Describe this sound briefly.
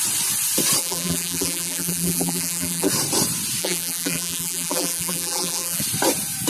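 Chopped tomatoes and other vegetables sizzling in hot oil in a metal pot.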